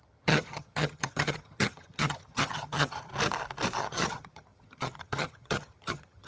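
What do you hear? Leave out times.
Hand ice scraper on a snow brush scraping a glaze of frozen ice off a car's side window and windshield glass.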